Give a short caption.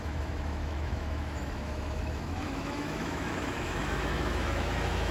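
City transit bus pulling up and standing at a stop, its engine running with a steady low hum.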